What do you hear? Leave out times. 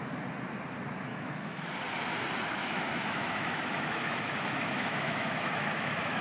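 Water gushing from pipe outlets into a stone-walled pool.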